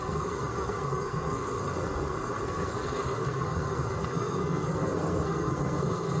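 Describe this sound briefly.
Steady outdoor background noise.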